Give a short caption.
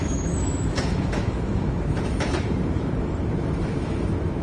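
Low steady mechanical rumble heard inside an elevated operator's cab, with a few faint light clicks.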